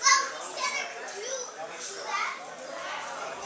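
Indistinct voices of people talking, children among them, with a short loud high-pitched cry about a third of half a second in.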